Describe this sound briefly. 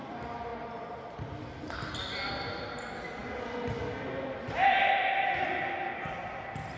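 Indoor futsal being played in a sports hall: players' voices calling out across the court, with the sharp thuds of the ball being kicked and bouncing on the hard floor, all carrying the hall's echo.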